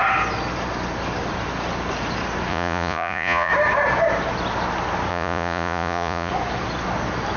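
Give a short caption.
A dog barking.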